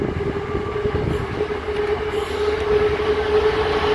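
Class 66 diesel-electric locomotive, its two-stroke V12 diesel running with a steady engine tone. It is running light with no wagons and growing steadily louder as it approaches.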